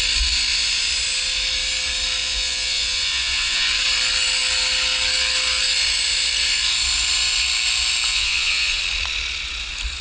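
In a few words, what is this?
RC helicopter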